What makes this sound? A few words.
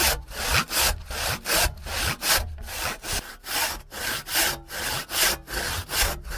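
hand saw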